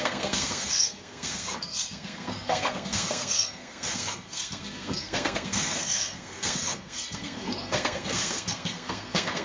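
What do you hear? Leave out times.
Automatic aluminium hinge making machine running through its punching, chamfering and cutting cycle.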